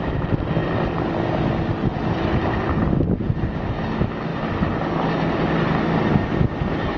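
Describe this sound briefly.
A steady engine drone with a low hum and a wash of noise over it.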